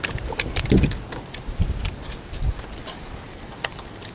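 Fishing tackle being handled on a bass boat's deck: a run of small clicks and ticks with one louder knock about half a second in, thinning out to a single tick near the end.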